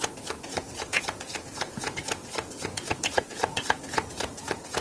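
Deck of tarot cards shuffled by hand, hand to hand: a fast, irregular run of soft card clicks and flicks, several a second, that stops near the end.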